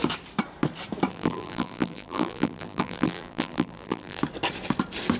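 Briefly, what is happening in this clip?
Tennis balls being struck with a racket and bouncing on the court.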